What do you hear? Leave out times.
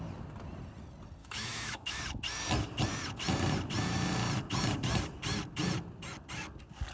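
Milwaukee M18 cordless drill driving self-drilling roofing screws through metal roofing sheet.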